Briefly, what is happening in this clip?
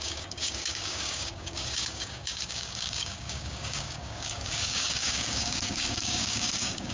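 Rustling and crackling of brush and debris with scattered sharp metallic clinks and rattles, as a Duke 330 body-grip trap and its chain are handled and untangled.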